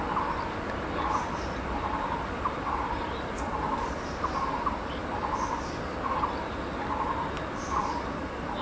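Forest insect and bird ambience: a steady high insect hiss, and a short trilled call repeating about once every three quarters of a second, with faint high chirps between.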